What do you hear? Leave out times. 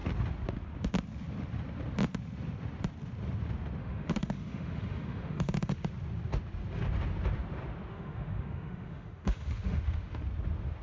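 Aerial firework shells bursting overhead in rapid succession: dozens of sharp bangs, irregularly spaced, over a continuous low rumble.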